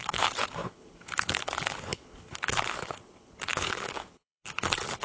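Panini sticker packets crinkling and crackling as they are handled in a freshly opened box, in a run of irregular crackly rustles.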